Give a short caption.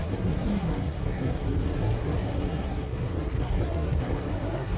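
Inside a Tokyu 8500 series electric train running through a subway tunnel.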